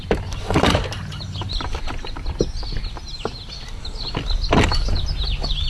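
Knocks and clatters of aluminium tubing and kayak cart wheels being handled and fitted. The loudest knocks come about a half and four and a half seconds in, over a low steady rumble. Small birds chirp rapidly through the second half.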